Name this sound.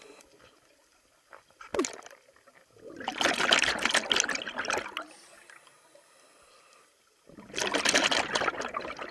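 scuba bubbles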